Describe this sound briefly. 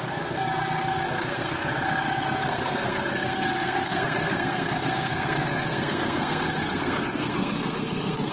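A diesel-electric locomotive hauling a passenger train passes close by.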